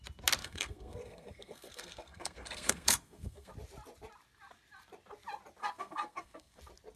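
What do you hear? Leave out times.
Chickens clucking.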